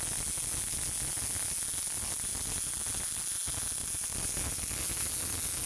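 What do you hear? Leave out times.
MIG welding arc, CO2-shielded with 0.8 mm wire, from a Multipro MIG-MAG 250NF G-KR welder, its torch carried along the seam by a motorised welding carriage.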